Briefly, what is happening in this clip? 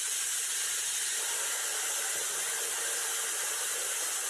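A blast cabinet running with a steady hum and hiss.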